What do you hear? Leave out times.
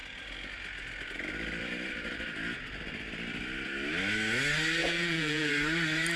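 2018 KTM EXC 300 TPI's single-cylinder two-stroke engine revving up and down under changing throttle while riding.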